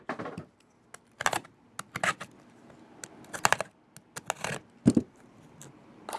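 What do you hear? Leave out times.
Sharp clicks, taps and light knocks of a trading-card box and its wrapping being handled as the box is opened and the stack of cards taken out.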